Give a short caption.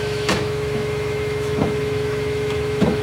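Sharp wooden knocks from wooden workpieces being tapped and handled.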